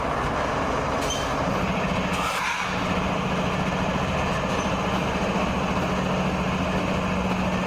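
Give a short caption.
Canadian Pacific GE ES44AC diesel-electric locomotives running as they roll slowly past at close range: a steady engine rumble mixed with the noise of wheels on rail.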